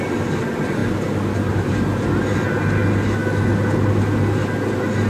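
Cabin noise of a 1994 Honda Civic cruising at highway speed: a steady, even drone of engine and road noise with a constant low hum.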